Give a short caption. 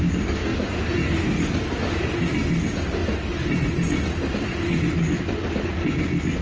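A grain train's covered hopper cars rolling past, steel wheels clicking over the rail joints in a steady repeating rhythm under continuous rumbling rail noise.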